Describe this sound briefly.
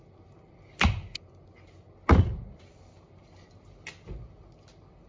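Kitchen prep knocks on a wooden cutting board.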